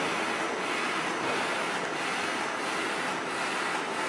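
Paper edge protector production line running: a steady mechanical noise with a faint regular pulse about one and a half times a second.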